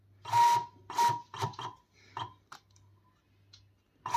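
Skycut vinyl cutting plotter running its test cut, cutting a small square at low blade force. Its stepper motors drive the carriage and rollers in short strokes, each with a whining tone: about five strokes in the first two seconds and two more near the end.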